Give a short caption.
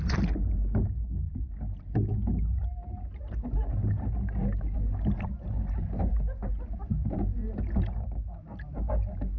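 Heavy low rumble of wind and water buffeting an action camera mounted on a surf kayak, with frequent splashes and slaps of sea water against the kayak as it rocks in the surf.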